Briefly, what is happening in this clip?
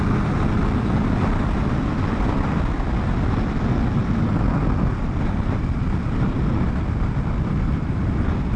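BMW S1000RR inline-four sport bike engine running under way at road speed, heard from the rider's helmet mic with steady wind rush.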